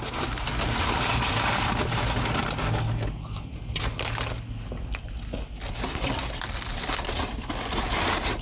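Paper fast-food wrappers crinkling and rustling as they are handled, with many small sharp crackles, busiest over the first few seconds.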